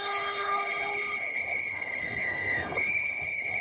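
A held horn note that stops about one and a half seconds in, overlapped by a long, shrill, single-pitched whistle blast. The whistle dips and breaks briefly near the end, then carries on.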